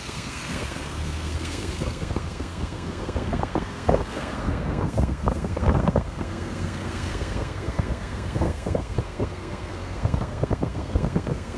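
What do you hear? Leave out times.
Riding a motorcycle along a wet road: the steady low drone of the engine and road noise, with wind buffeting the microphone in irregular crackling bursts.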